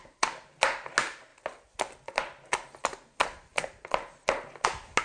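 Spätzle dough being beaten in a bowl with a hand and a dough scraper: rhythmic wet slaps, about three a second. It is the dough-beating stage that works out the lumps until the dough turns smooth and stretchy.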